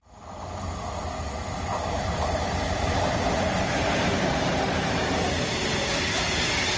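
A freight train of tank wagons hauled by an ET22 electric locomotive rolls past at speed: a loud, steady rumble of wheels on rails that swells over the first two seconds, then holds.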